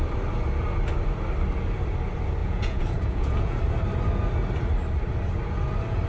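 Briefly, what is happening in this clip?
Cabin noise inside a MAN NL323F single-deck city bus under way: a steady low drone of the diesel engine and road rumble, with a faint whine that rises and falls in pitch.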